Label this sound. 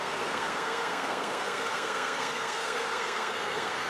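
freight train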